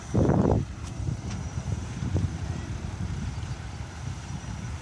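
Wind buffeting a phone's microphone: an uneven low rumble, with one louder gust about half a second in.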